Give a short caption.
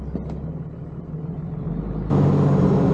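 A Nissan GQ Patrol 4WD running along a dirt bush track: a steady low engine hum with scattered small ticks and knocks.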